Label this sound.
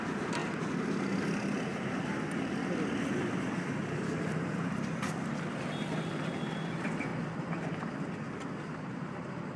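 background noise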